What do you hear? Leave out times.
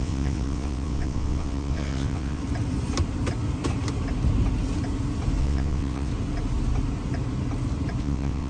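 Towing pickup truck's engine running with a steady low rumble, a faint click or two over it.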